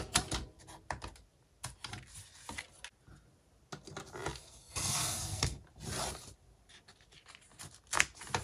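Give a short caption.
Sliding paper trimmer's blade run through thick embossed paper.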